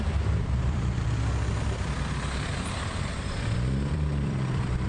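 Nissan S13's engine with a deep, steady exhaust drone as it drives past and pulls away. About four seconds in, a second car accelerates past, its engine note rising in pitch, over road noise.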